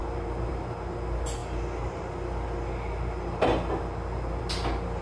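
Steady background hum, with a sharp knock about three and a half seconds in as a cup is set down on the counter, then a few lighter clicks and clatters of a plate and eating near the end.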